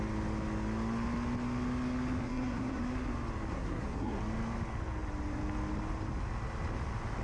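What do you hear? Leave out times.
Powered parachute's Rotax 503 two-stroke twin engine and pusher propeller running at low throttle while the cart rolls on the ground.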